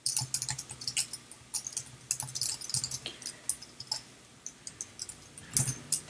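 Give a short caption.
Typing on a computer keyboard: a run of quick, irregular key clicks.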